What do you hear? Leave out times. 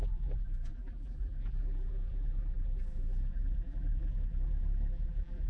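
Motorhome cab interior while driving slowly.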